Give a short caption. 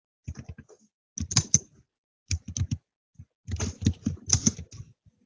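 Computer keyboard typing.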